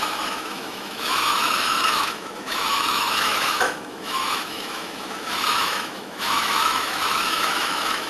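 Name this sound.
RC car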